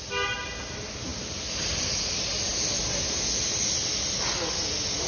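Steady high hiss that grows louder about one and a half seconds in and then holds, with a brief pitched tone near the start.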